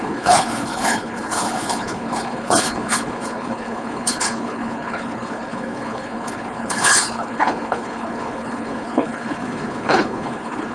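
Kitchen utensils and containers being handled: a metal spoon clinking against a stainless steel bowl, and plastic containers knocked and set down, in a scattering of short sharp clicks and clinks. The loudest come about half a second, seven seconds and ten seconds in, over a faint steady hum.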